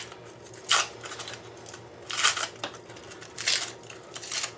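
Foil and paper wrapping crinkling and tearing as it is peeled off by hand, in about five short bursts a second or so apart.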